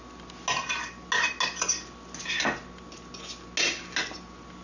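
Metal spoon knocking and scraping against a dish as seafood stuffing is scooped out and packed onto salmon fillets: about seven sharp clinks and short scrapes, the loudest near the end.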